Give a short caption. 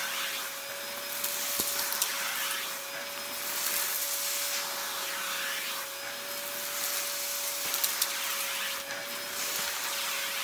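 Vacuum cleaner running steadily with a constant whine, its floor head working over a shaggy rug, with scattered sharp crackles and rattles as dirt and crumbs are sucked up the wand.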